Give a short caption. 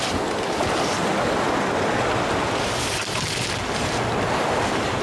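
Wind rushing over the microphone, with the nylon fabric of a wind scoop rustling as it is handled on its pole.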